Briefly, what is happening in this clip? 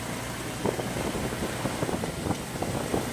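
Motorcycle tuk-tuk under way, heard from the open passenger cab: a steady rush of engine and road noise.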